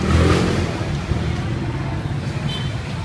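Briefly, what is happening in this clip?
A motor vehicle passing on the street.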